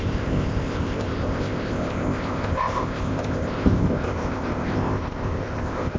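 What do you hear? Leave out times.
Steady rush of wind and road noise in a moving car, heard from inside the car.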